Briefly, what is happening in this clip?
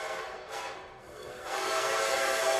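Chime steam whistle of 2-8-0 steam locomotive No. 40 sounding the grade-crossing signal: long, long, short, long, several tones together.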